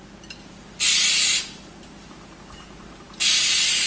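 Aerosol can of canola-oil cooking spray hissing in two short bursts, about half a second in and again near the end, the second a little longer.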